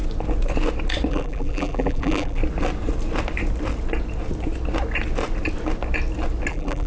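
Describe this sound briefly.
Close-miked chewing and biting, with crisp crunches from battered Korean fried food such as a fried seaweed roll (gimmari) and wetter, chewy mouth sounds from saucy rice cakes and noodles.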